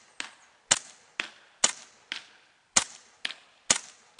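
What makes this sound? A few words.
airsoft pistol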